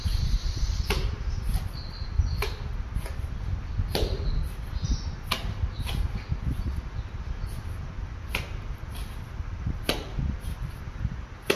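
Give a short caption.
Steel trowel working wet cement mortar: scattered sharp clicks and scrapes as the blade scoops mortar and strikes the heap and brickwork.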